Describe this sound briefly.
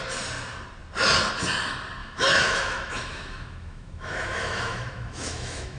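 A woman gasping and breathing hard in sharp bursts.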